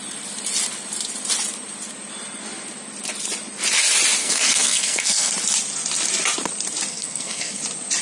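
Dry palm-frond kindling crackling with scattered sharp snaps as a fire catches under a paddy-parboiling vessel, with a louder burst of frond rustling about three and a half seconds in as more fronds are pushed under.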